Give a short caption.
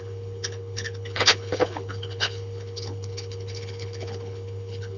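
Scattered light clicks and knocks as small jig parts are handled and fitted: steel bolts with plastic rollers pushed through slotted MDF arms and set down on a wooden tabletop.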